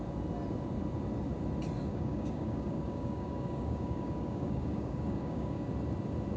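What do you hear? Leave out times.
Steady cabin noise of an Airbus A320neo climbing after takeoff, heard from a window seat: its CFM LEAP-1A engines and the rush of air make a dense low drone, with a thin steady whine above it.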